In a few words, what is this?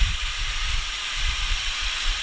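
angle grinder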